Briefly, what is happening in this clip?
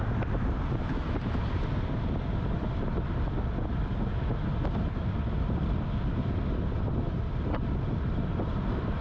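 Steady wind noise buffeting the microphone of a camera on a road bike riding at about 26 to 31 mph, heaviest in the low rumble.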